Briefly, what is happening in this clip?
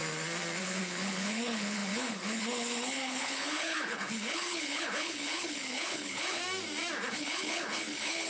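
Traxxas Nitro 4-TEC 3.3's TRX 3.3 two-stroke glow-fuel engine running and being revved over and over with the transmitter throttle, its pitch rising and falling in quick surges.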